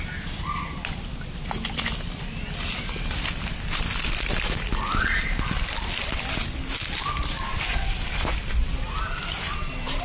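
A freshly caught fish flopping and thrashing on grass and dry leaves: an irregular run of sharp slaps and rustles, the loudest about four and a half seconds in.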